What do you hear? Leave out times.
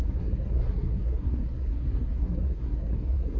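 Steady low rumble inside the cabin of an Airbus A320 taxiing after landing, its engines at taxi idle.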